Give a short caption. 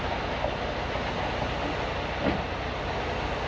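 Steady road and engine rumble of a semi-truck under way, heard from inside the cab.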